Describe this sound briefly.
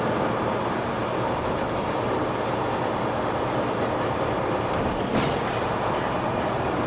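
Mercedes-Benz Citaro C2 K hybrid city bus under way.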